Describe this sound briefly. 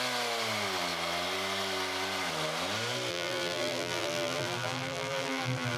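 Stihl GS 461 concrete-cutting chainsaw's two-stroke engine running hard as its diamond chain cuts into reinforced concrete.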